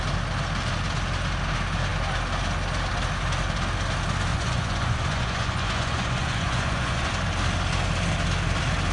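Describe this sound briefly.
Massey Ferguson 385 tractor's four-cylinder diesel engine running steadily under load while driving a front-mounted reaper through standing wheat, with the clatter of the cutting gear. It grows steadily louder as the tractor comes closer.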